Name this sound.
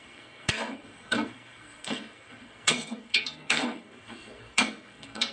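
spatula and wok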